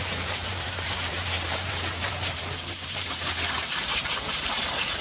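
Water spraying from a small wildland fire hose nozzle onto smouldering forest floor: a steady, loud hiss of spray, with a low hum underneath that stops about two-thirds of the way through.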